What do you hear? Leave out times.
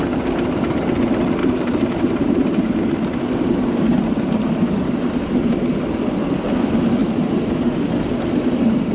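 Live-steam miniature steam locomotive running on its track with a steady rumble and clatter of wheels on rail.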